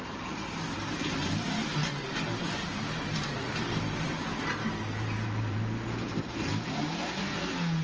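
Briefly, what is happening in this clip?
A car engine running hard and revving, its pitch rising and falling several times, over a loud rushing noise.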